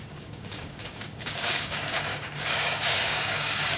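Wrapping paper being handled and folded around a present, a soft crinkling rustle that builds about one and a half seconds in and is loudest near the end.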